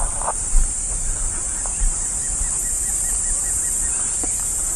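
Steady high-pitched drone of insects, over a low rumble.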